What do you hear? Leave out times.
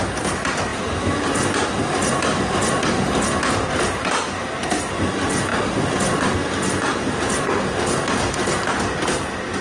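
Risograph printer running a print job.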